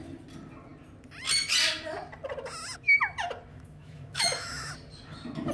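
Parrot calls: two harsh rasping squawks about a second and a half and four seconds in, with short falling whistled notes between them.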